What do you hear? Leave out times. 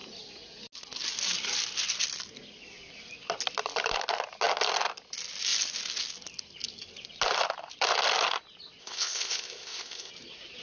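Small rocks and gravel clattering as they are scooped and dropped into a hard plastic toy dump-truck bed, in short bursts with gaps between.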